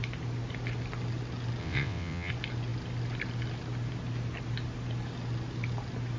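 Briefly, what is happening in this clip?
Close-miked mouth sounds of someone chewing a spoonful of ice cream sundae: many small, wet clicks and smacks at irregular intervals. A steady low hum runs underneath.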